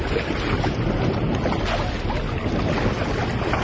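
Wind buffeting the microphone and water rushing against a moving boat's hull on open sea, over a steady low rumble.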